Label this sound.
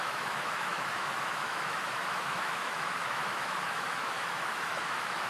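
noise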